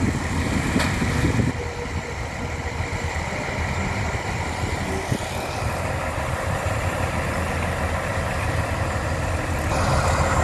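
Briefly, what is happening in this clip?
Engine of a sand-pumping boat running steadily, a low continuous drone.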